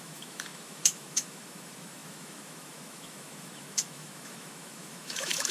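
Steady outdoor background hiss with a few isolated sharp clicks in the first half, then, about five seconds in, footsteps swishing and rustling through wet, marshy bank grass.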